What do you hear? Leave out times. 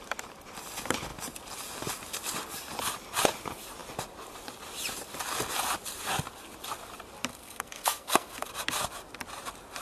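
Irregular crunching and scraping in snow: a snow shovel digging and boots tramping around a bicycle stuck in the snow.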